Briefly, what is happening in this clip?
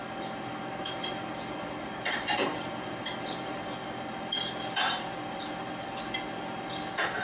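A knife clinking against a plate and a metal Yorkshire pudding tray as small lumps of lard are put into each cup.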